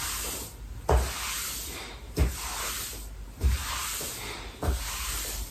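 Hands rubbing briskly along the leg in the self-massage, faint swishing strokes about once every second and a quarter, each with a soft thump.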